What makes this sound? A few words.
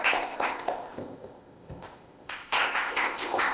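applause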